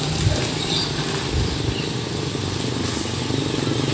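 Small pickup truck's engine running at low speed as it pulls in and stops, a low steady hum under a faint steady high insect chirr.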